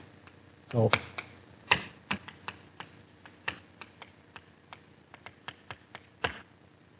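Chalk writing on a blackboard: a string of faint, irregular taps and clicks as the chalk strikes and moves across the board.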